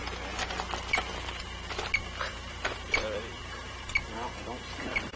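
Short, regular pips about once a second from a radio-telemetry receiver picking up a wolf radio collar's transmitter.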